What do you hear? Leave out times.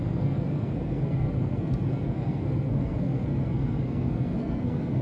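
Airplane cabin noise in flight: the engines and airflow make a loud, steady, deep rumble and rush, heard from inside the cabin.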